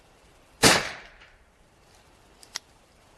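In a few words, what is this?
revolver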